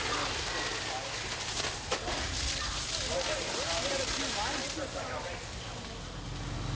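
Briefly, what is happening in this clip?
Fireground noise.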